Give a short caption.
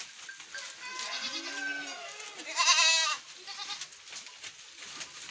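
A herd of domestic goats bleating several times.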